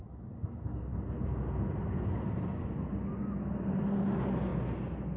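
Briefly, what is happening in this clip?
Diesel-electric locomotive (Indonesian GE CC206) running in along the platform with its passenger train.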